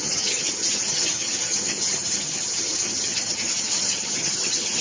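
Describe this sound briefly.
Steady, even rushing hiss, like water running.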